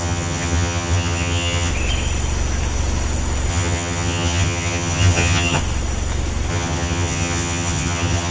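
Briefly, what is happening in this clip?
Forest ambience: birds call again and again with short slurred calls over a steady high insect drone.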